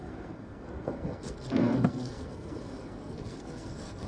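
Thin plastic bag crinkling as it is pulled out of a backpack and its knotted handles are worked at, over a steady rushing background noise. A brief louder sound comes about two seconds in.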